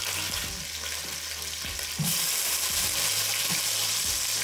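Pieces of oxtail frying in hot oil in a pot: a steady sizzle that turns louder and hissier about two seconds in.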